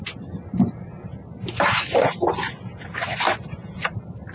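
Paper rustling and sliding as a sheet is repositioned in a We R Memory Keepers Lucky 8 paper punch, with a few short clicks from the punch.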